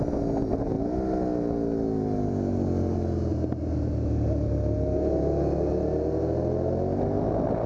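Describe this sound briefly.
KTM Duke motorcycle engine running hard at high revs, heard from on the bike.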